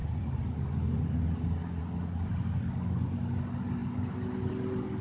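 Truck engine running at low revs as it slowly tows a loaded flatbed trailer across grass: a steady low hum whose tones drift slightly higher near the end.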